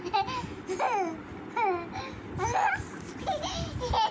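A young child laughing and babbling in a series of short, high-pitched bursts, each falling in pitch, about one a second.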